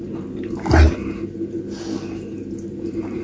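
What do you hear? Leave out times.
A cat eating from a metal bowl: scattered small clicks and crunches.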